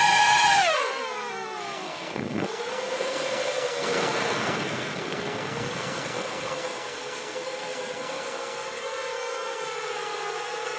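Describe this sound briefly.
Cinelifter drone's brushless motors and propellers whining in flight.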